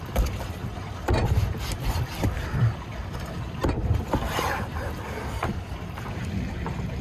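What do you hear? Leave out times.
Meat cleaver chopping through lamb ribs onto a wooden cutting board.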